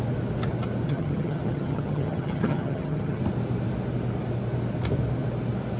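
Steady low mechanical hum, with a few faint light clicks about one, three and five seconds in.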